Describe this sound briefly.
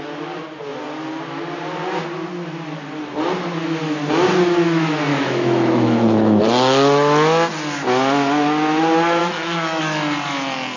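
Lancia Stratos HF Group 4 rally car's mid-mounted Ferrari Dino V6 accelerating hard and loud, the revs climbing and dropping sharply at each upshift. There are two separate runs.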